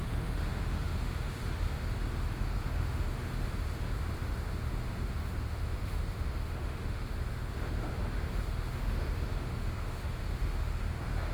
Night in the park, Traffic Sound, Aircraft flying through
Binaural recordings
Zoom H4n+ Soundman OKM II